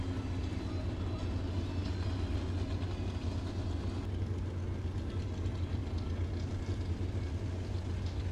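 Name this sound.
engine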